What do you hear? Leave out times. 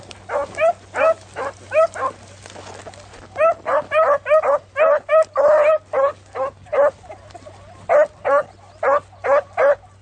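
Beagles baying on a rabbit's scent track.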